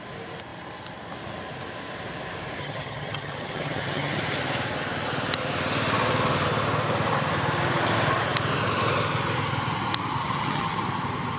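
A road vehicle passing by: its noise swells, peaks midway, then fades, with its pitch dropping as it goes past. A steady high-pitched insect drone runs underneath.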